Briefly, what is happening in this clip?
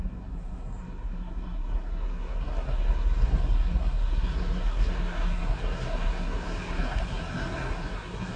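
Class 66 diesel freight locomotive passing over a level crossing.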